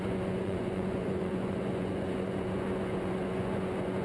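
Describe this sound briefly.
Ultralight trike's pusher engine throttling up for takeoff.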